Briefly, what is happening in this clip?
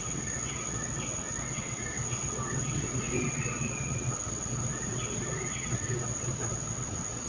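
Steady high-pitched drone of a chorus of insects, with short chirping calls coming and going over it.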